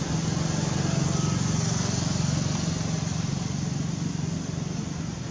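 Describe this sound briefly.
Engine sound of passing motor vehicles.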